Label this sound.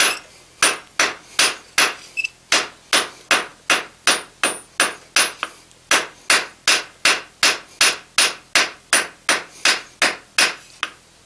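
hammer on anvil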